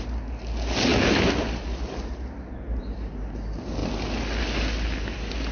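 Pop-up tent springing open from its coiled pack with a loud, brief nylon whoosh about a second in, then softer rustling of the tent fabric, over steady wind buffeting the microphone.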